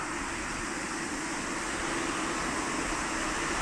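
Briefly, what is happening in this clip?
Jet airliner engines running.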